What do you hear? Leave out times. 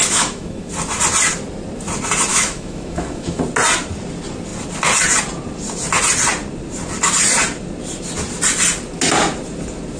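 Kitchen utensils working on dishes during food preparation.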